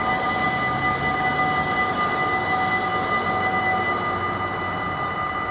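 Level-crossing warning bells ringing steadily with several clear tones while the barriers lower. One of the tones drops out about three and a half seconds in.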